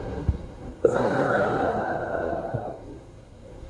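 A man's deep breath out during a slow floor exercise, starting abruptly about a second in and lasting about two seconds.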